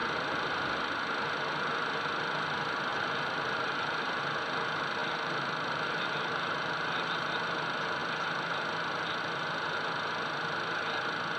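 Steady cockpit noise of a Cessna Citation twin-engine business jet on approach with its landing gear down: engine and airflow noise heard from inside the cockpit, a constant rushing sound with a low hum beneath it.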